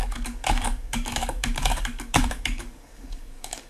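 Computer keyboard typing in quick runs of keystrokes, thinning out after about two and a half seconds, with a couple of separate clicks near the end.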